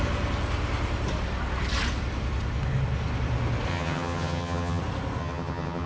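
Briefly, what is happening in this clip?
An engine running steadily, with a low, evenly pulsing rumble.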